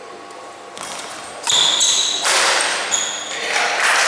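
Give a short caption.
Sharp racket-and-shuttlecock hits and short high squeaks during a badminton rally.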